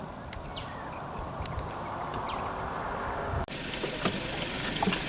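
Outdoor ambience: a low rumble with a steady high-pitched drone and two falling whistles. About two-thirds of the way through it cuts off abruptly to a different, noisier ambience with light clicks.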